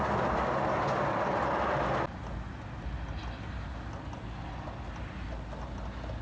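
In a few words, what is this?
rain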